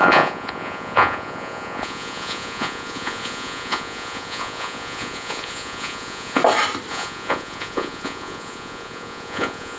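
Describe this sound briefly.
Honeybees buzzing around an opened hive, with scattered wooden knocks and clatters as the hive's frames and the wooden battens of the hive cloths are handled.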